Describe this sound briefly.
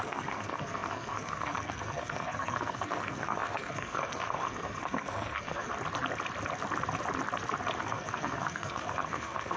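Squash stew boiling in a wide pan: a steady bubbling with many small pops as bubbles break through the broth.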